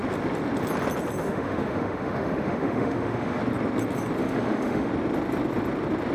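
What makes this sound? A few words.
motorcycle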